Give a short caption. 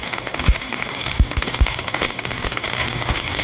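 MIG welding arc crackling and sizzling as it fills a wide 10 mm gap, with many sharp pops.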